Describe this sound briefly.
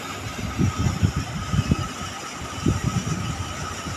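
Steady outdoor background hum.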